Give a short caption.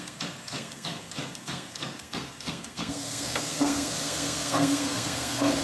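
Polish TKt48-class steam tank locomotive standing in steam.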